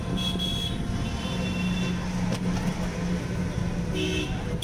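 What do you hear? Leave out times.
Street traffic heard from a moving battery-powered e-rickshaw: a steady low hum under scattered vehicle horns.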